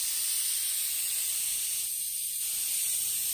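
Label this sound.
spray gun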